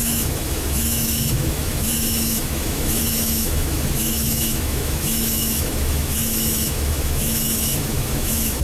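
Redmi Watch 2 Lite's vibration motor buzzing faintly in short pulses, about one a second, nine times: the watch alerting to an incoming call.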